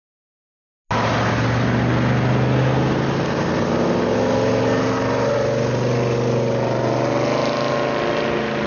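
1970 Chevrolet Chevelle convertible driving slowly past, its engine and exhaust running steadily with a strong low drone. The sound begins abruptly about a second in.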